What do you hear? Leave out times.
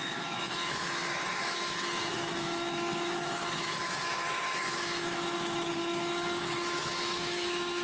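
Bosch UniversalGardenTidy 3000 electric leaf blower-vacuum running in suction-and-shredding mode, drawing leaves into its collection bag: a steady motor-and-impeller whine.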